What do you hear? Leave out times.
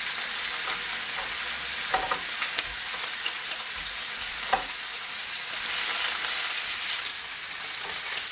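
Pork belly and pork neck slices sizzling in a hot grill pan: a steady frying hiss.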